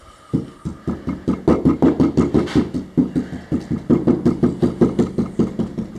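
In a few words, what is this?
stick tapping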